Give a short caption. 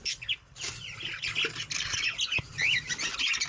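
A group of budgerigars chattering and warbling continuously, with bursts of wing-fluttering as they bathe in a bowl of water.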